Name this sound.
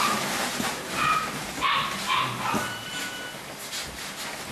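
puppy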